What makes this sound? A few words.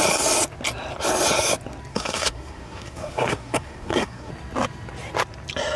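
slurping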